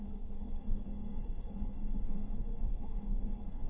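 Steady low hum with a strong, uneven rumble underneath.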